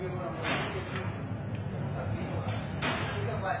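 Steady low hum of a glass workshop under indistinct voices, broken by four quick sharp swishes, about a second in and twice near the three-second mark.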